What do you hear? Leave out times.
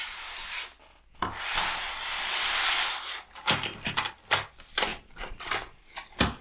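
LEGO Hogwarts Express toy train pushed by hand, its plastic wheels rolling over plastic track and tabletop with a rasping noise in several long stretches.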